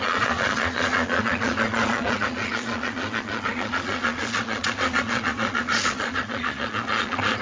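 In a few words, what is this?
dog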